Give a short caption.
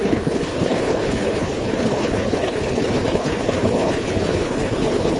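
Stream water cascading and splashing over boulders in a small rocky falls: a steady, unbroken rush.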